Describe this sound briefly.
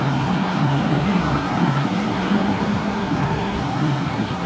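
Turboprop airliner's engines running steadily, a drone with several low steady hum tones over a broad hiss.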